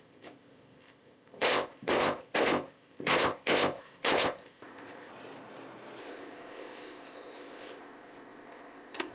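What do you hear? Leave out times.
Pneumatic staple gun firing staples through Dacron batting into wooden lattice strips, about fourteen sharp shots.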